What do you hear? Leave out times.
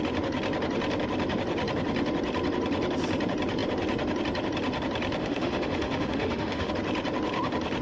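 A 1.5-inch scale, 7½-inch gauge coal-fired Long Island H-10 2-8-0 live-steam locomotive running under way, heard from close beside it as a steady, fast mechanical clatter, with a faint steady tone underneath.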